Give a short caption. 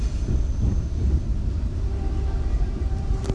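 Running noise of the Vande Bharat Express heard from inside a coach: a steady low rumble of wheels on rail.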